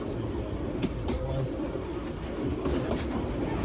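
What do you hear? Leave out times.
Passenger train carriage running along the line: a steady rumble with several sharp wheel clacks over rail joints, some in pairs.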